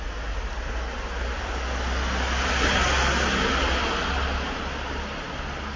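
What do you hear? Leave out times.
A road vehicle driving past.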